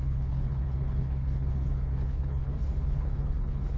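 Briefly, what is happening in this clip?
Inside a car cruising on a highway.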